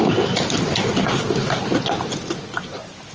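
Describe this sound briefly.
People eating kimchi stew, chewing, with spoons and chopsticks clicking against stainless steel bowls in many short, sharp ticks.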